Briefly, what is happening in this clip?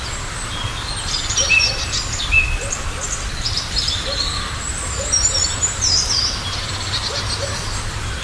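Woodland songbirds calling and singing over a faint steady background hiss, several birds overlapping with short high calls and trills.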